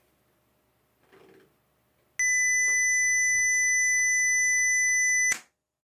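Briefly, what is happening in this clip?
The clybot C6 robot's Arduino-driven speaker sounds a steady, shrill 2 kHz beep.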